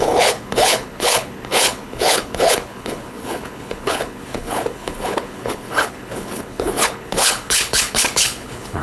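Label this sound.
palette knife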